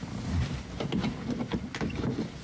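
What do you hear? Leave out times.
Rubber door weather stripping being pressed back onto the truck's door opening by hand: faint rustling.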